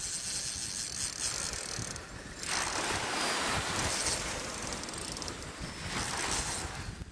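Wind buffeting the microphone over surf on a beach, a rumbling rush that swells louder about three seconds in and eases near the end.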